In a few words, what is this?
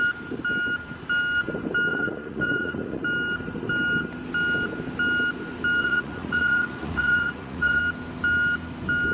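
reversing alarm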